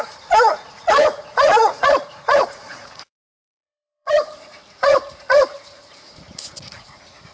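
Young black and tan coonhound barking at a caged raccoon: a run of sharp barks about every half second, a brief dropout of about a second, then three more barks before it goes quieter.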